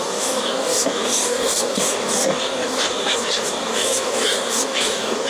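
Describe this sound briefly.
Many honeybees buzzing steadily over an opened hive box as they are brushed off a honey frame.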